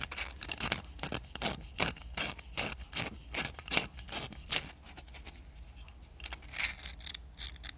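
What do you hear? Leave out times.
Sandpaper rubbed by hand over the rusty metal blade of an old spoon knife. It starts as short separate strokes and eases into a quieter lull.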